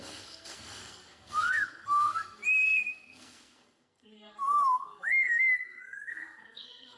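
African grey parrot whistling. A few soft breathy puffs, about two a second, lead into a rising whistle and a higher held one. After a short pause comes a run of sliding whistles and chirps.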